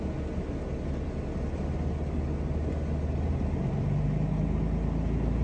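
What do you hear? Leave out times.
Mercedes-Benz O305 city bus with its OM707 diesel engine, heard from inside the cabin while under way.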